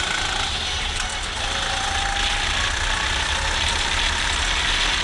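Go-kart engine running under way, heard from on board the kart, over a strong, uneven low rumble.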